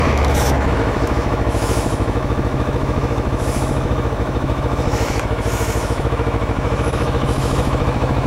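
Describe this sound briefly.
Kawasaki Z650RS parallel-twin engine idling steadily while the bike stands still.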